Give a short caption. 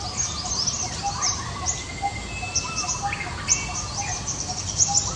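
Wild birds chirping and twittering in quick high notes.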